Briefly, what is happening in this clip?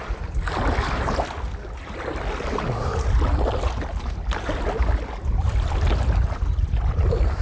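Strong wind buffeting a lavalier microphone, a steady low rumble, with water lapping and splashing against a kayak hull on choppy water.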